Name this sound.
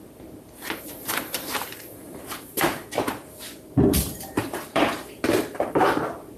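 kitchenware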